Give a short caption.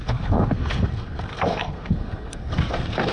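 Choppy sea water slapping and sloshing against a kayak's hull in irregular splashes and knocks, over the steady rumble of wind on the microphone.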